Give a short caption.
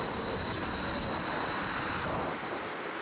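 Bombardier Flexity M8D-NF2 low-floor tram running on street track.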